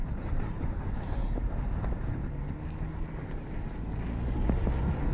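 Wind rushing over the action camera's microphone and road rumble while riding a fixed-gear bicycle through town streets, with a low steady drone joining a little past one and a half seconds in.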